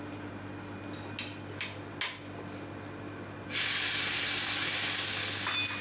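Beef onglet searing in a smoking-hot pan: a loud sizzle starts suddenly about three and a half seconds in and holds steady. Before it come a few sharp clicks, over a steady low hum.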